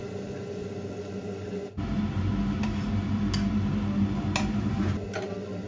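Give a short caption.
Sautéed onion and red bell pepper sizzling in a frying pan as a slotted spatula scrapes them out.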